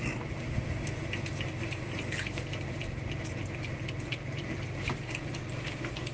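A cat licking Churu paste from a squeezed treat tube: faint, irregular wet licking clicks and smacks, over a low steady hum.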